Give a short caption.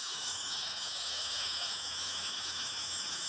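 Aerosol spray paint can shaken, its mixing ball rattling rapidly.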